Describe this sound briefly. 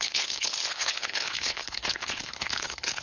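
Plastic Snickers candy-bar wrapper being crinkled and torn open by hand.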